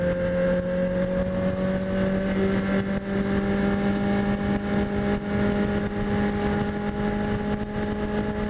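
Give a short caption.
Honda Hornet 600's inline-four engine pulling at highway speed, its note climbing slowly as the bike gathers speed. Wind rushes over the chin-mounted camera throughout.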